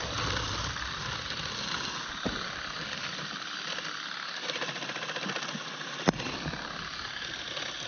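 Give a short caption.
Electric olive harvester, a pole-mounted shaker with vibrating comb fingers, running steadily as it beats through olive branches, with scattered sharp clicks and knocks.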